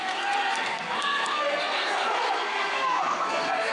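Spectators' many overlapping voices, talking and calling out at once, with no single voice standing out.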